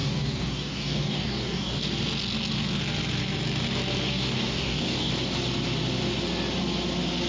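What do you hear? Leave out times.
A field of front-wheel-drive dirt-track race cars running hard around the oval, several engines overlapping in one continuous drone.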